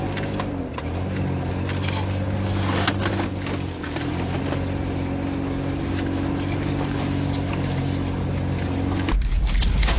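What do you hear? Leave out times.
Engine and drivetrain of an off-road 4x4 heard from inside the cabin while driving a snowy track: a steady hum whose pitch dips and rises a few times as the engine speed changes, with a few knocks from the bumpy ride.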